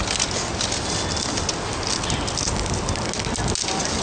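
Kindling fire of dry sticks and grass crackling as it catches, with irregular sharp pops and a few louder snaps about three to four seconds in.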